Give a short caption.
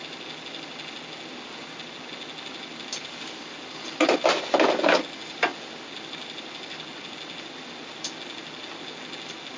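Needle-nose pliers and a screw working a wire loop on an old fuse box's screw terminal: faint scattered metal clicks over quiet room tone.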